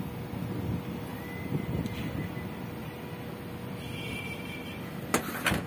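A steady low background rumble with a faint constant hum, broken near the end by two sharp clicks half a second apart.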